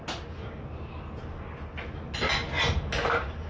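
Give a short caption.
Pieces of cut wood being picked up and set down on a steel workbench: scattered wooden knocks and clatters.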